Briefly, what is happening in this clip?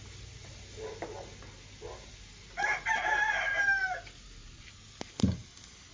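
Eggs with tomato and onion sizzling and being stirred in a frying pan, with a few sharp knocks against the pan.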